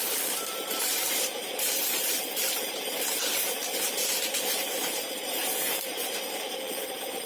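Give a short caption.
Small motor-driven corn sheller running with a steady hum while ears of corn are pressed against its spinning disc, the kernels rattling and clattering as they are stripped off and scatter onto the concrete floor, in stretches that come and go.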